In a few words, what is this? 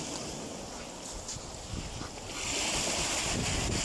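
waves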